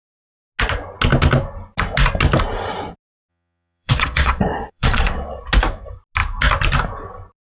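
Typing on a computer keyboard: quick runs of keystrokes in several bursts with short pauses between them, starting about a second in.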